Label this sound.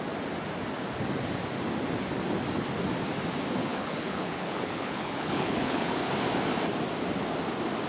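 ocean surf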